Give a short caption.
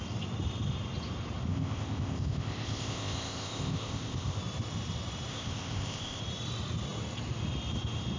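Small electric fixed-pitch RC helicopter (Esky Honey Bee FP) in flight.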